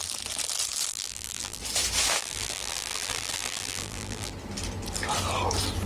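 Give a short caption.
Clear plastic ice-pop wrapper crinkling and crackling as it is pulled open and stripped off the frozen ice pop.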